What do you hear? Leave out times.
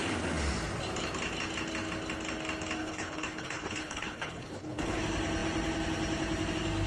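Ford Ranger 3.2 five-cylinder diesel idling with a rapid, regular ticking clatter; the engine is misfiring, which the mechanic puts down to one injector not working.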